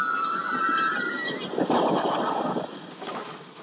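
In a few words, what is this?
street ambience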